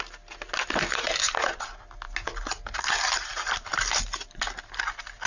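Matchbox blister-card packaging being torn open: card tearing and the plastic blister crackling, with irregular clicks and rustles.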